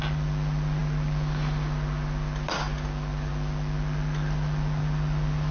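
A steady low hum runs throughout. One sharp click comes about two and a half seconds in, and a fainter tick comes near the start, as tweezers and small card pieces are handled on a cutting mat.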